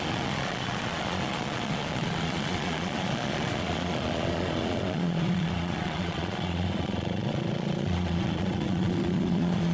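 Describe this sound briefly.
Steady outdoor traffic noise.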